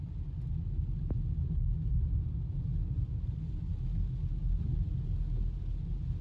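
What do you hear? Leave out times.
Steady low road rumble inside a car's cabin as it drives along a wet paved road in the rain, with an even hiss of rain and tyre spray over it.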